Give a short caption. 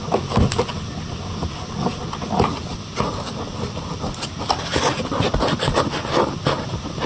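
Fingers scratching and tapping on cardboard to beckon a kitten: scattered light scratches and clicks.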